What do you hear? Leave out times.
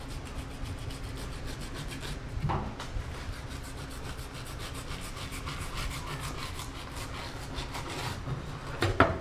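Knife blade scraping between yellowtail skin and flesh against a white plastic cutting board as the skin is sliced off the fillet, in quick repeated strokes.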